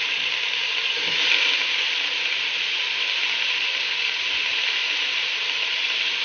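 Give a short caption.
Cauliflower florets and potato pieces sizzling loudly as they hit the hot oil and fried spice paste in a pot.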